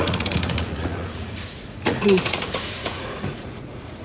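A ratcheting torque wrench clicking in quick runs as it is swung back and forth, tightening trailer hitch bolts: one run of clicks just after the start and another about two seconds in.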